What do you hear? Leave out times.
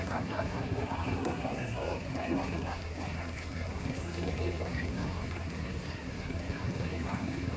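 Canal tour boat's engine running steadily at cruising speed.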